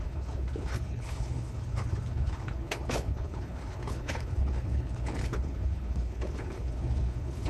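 Supermarket ambience: a steady low rumble with scattered light clicks and knocks, the sharpest about three seconds in.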